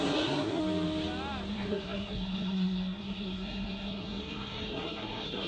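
5-inch FPV quadcopter's brushless motors (T-Motor F60 Pro IV) humming steadily after a crash: a propeller has come off and the drone cannot lift off the ground.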